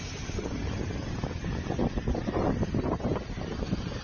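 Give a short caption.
Rough low rumble of wind buffeting a phone microphone outdoors.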